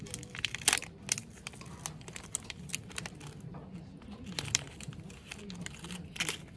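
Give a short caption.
Crinkling and crackling handling noise with many sharp clicks, over a steady low background murmur.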